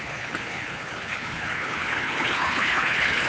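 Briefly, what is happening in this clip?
Tomix KiHa 81/82 series N-gauge model train running past close by.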